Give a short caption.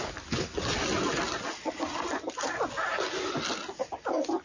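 A small flock of Silkie chickens clucking and chattering softly as they forage.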